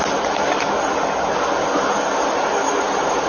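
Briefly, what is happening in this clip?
Steady hiss of background noise.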